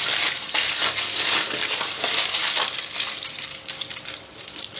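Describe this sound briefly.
Aluminium foil being crumpled and pressed around the rim of a lidded container.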